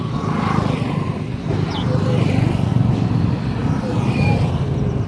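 Street traffic: a motor vehicle's engine running and passing on a dirt road, a steady rumble that swells about half a second in, with a few short high chirps over it.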